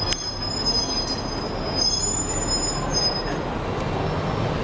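Steady rumbling vehicle noise with thin, high-pitched whines over it and a few light clicks.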